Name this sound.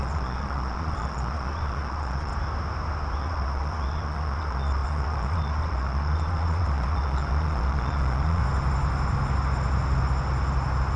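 insects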